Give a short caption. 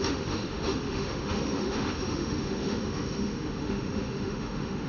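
Diesel-electric multiple unit (DEMU) train running by on the station line: a steady rumble with clicks of wheels over rail joints and short high-pitched wheel squeals.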